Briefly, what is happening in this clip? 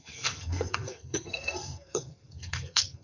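Metal forks and a wooden spoon clinking and scraping against glass bowls of noodles in many short, irregular clicks, with chewing mixed in between.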